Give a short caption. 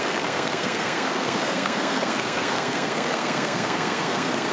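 A river in full flood: a fast, muddy torrent rushing with a steady, dense noise that never lets up.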